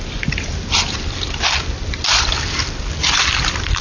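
Irregular crunches from white-tailed deer close to the trail camera, about one a second, loudest a little past the middle.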